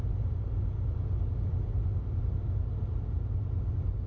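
Steady low rumble of a semi truck at highway speed, heard from inside its cab: engine, tyre and road noise.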